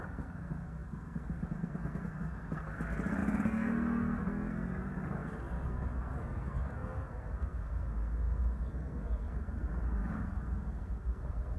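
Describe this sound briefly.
Car engine and road noise heard from inside the cabin while driving.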